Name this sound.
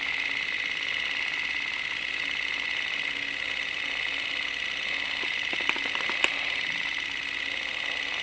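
machine whirr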